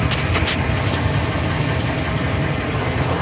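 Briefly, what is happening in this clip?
2002 Ford F-150's V8 engine idling steadily, heard from beneath the truck.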